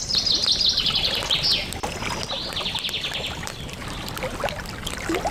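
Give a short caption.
Campfire crackling with frequent sharp pops, over a steady rush of river water.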